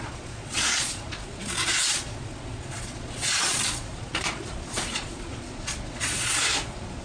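Freshly sharpened kitchen knife slicing strips off a sheet of printer paper: a short hissing rasp with each cut, about six cuts spaced roughly a second apart.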